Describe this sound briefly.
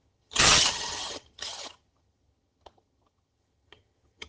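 A DeWalt XR cordless impact wrench hammering the wheel bolts of a VW Polo loose and spinning them out.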